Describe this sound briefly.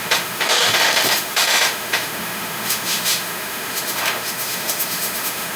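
Small metallic clicks and short scrapes at irregular intervals, as a lock pick and tension wrench are handled and put into the keyway of a brass City-Iseo 45 mm padlock.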